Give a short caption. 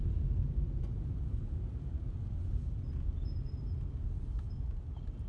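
A car driving, a steady low rumble of engine and tyres on the road that swells and eases.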